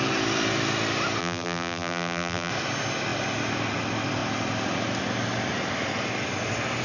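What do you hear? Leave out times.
Boeing 777-300ER's GE90 turbofan engines running at taxi power, a steady jet whine with tones that drift slightly in pitch.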